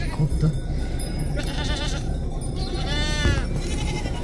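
A goat bleats once, a short call about three seconds in, over a steady low rumble.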